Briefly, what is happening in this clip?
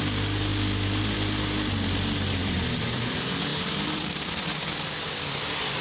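Pulling tractor's engine running hard under load as it drags the weight sled, with a high steady whine over the engine note.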